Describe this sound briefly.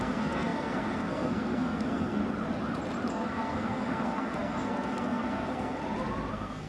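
Tatra T3 trams running past on street track.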